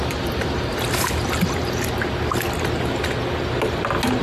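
Steady low hum of a boat's motor, with a few short splashes and clicks as a hooked catfish is fought and drawn up alongside the boat.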